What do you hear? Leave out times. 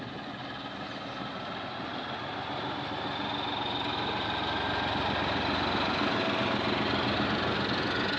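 A diesel locomotive hauling a passenger train passes on the adjacent track.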